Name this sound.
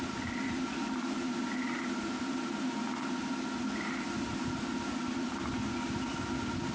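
wind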